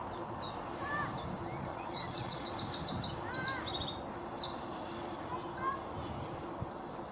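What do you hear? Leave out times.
A wren singing in quick trilling bursts.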